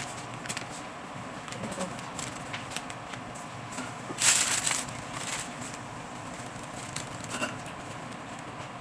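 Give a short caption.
Papery rustling and crinkling as thin lumpia wrappers are peeled apart and handled over plastic sheeting. It comes in short bursts.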